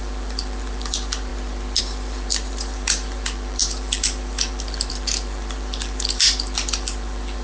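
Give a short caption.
Irregular small clicks and crackles of plastic packaging being handled and peeled apart to free an Apple Magic Mouse stuck in its box.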